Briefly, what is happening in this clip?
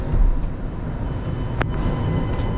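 Kanazawa Seaside Line rubber-tyred automated guideway train running, heard from inside the car: a steady low rumble from the tyres on the guideway, with a few sharp clicks.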